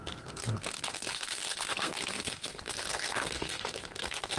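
Foil trading-card pack crinkling and crackling as it is handled and opened, a dense run of crinkles lasting about four seconds.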